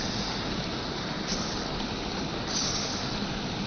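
Steady rush of a small mountain stream's riffles mixed with wind on the microphone. A short, high hiss comes three times, about a second and a half apart.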